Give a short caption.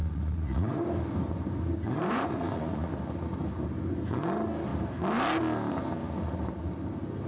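Ford Mustang GT's 4.6-litre two-valve V8 idling through its exhaust, blipped into short revs several times, each rising and falling back to idle.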